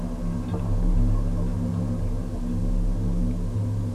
Lunenburg County, NS, Canada - Wind and waves resonating inside the metal jetty support 2
This jetty is built with large hollow metal pipes providing the main supports. Usually they are made from solid wood. The gentle wind and waves resonate inside the pipe taking on the frequencies and harmonics given by its dimensions, which are slightly different from the other pipe supports.
10 October 2015, ~17:00